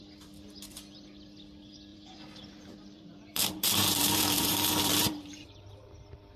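Stick (arc) welding with a coated electrode: the arc strikes with a short crackle about three and a half seconds in, catches again a moment later and crackles and sizzles loudly for about a second and a half, a short tack weld on the steel bars, then stops.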